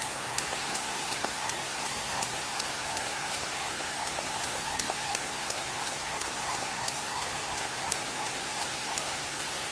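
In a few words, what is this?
jump rope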